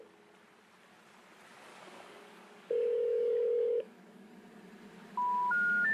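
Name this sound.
telephone tone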